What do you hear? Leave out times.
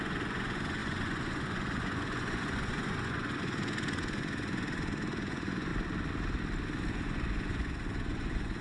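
Single-cylinder diesel engine of a Kubota ZT155 two-wheel walking tractor running steadily under load, hauling a laden trailer through mud, with a fast low chugging.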